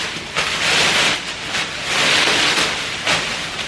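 Thin clear plastic drop sheet crinkling and rustling as it is shaken out and spread by hand, in irregular swells with a few sharp crackles.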